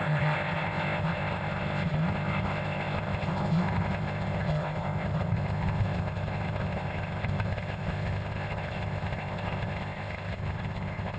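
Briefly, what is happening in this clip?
Quad (ATV) engine running as it is ridden, its pitch rising and falling with the throttle.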